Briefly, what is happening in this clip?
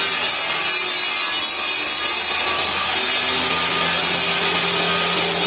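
Table saw running steadily and cutting a small block of wood that is pushed through the blade on a sliding crosscut guide.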